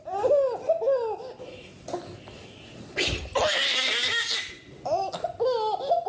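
A baby laughing in two bouts of short, arching laughs, one at the start and one in the second half. A loud breathy burst of noise comes about halfway through.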